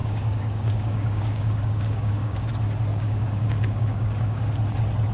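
Ford F-350 Super Duty pickup engine idling with a steady low hum, with a few faint ticks over it.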